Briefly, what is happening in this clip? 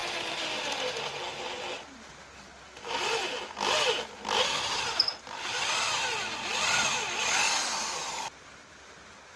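Corded electric drill boring through a hole in the vise's base plate into the wooden bench top, run in two spells with a short break.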